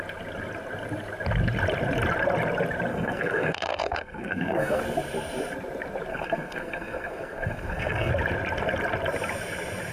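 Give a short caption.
Scuba breathing heard underwater.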